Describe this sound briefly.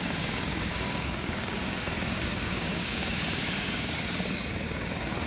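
A helicopter running on the ground with its turbine whining and its rotor turning, loud and steady.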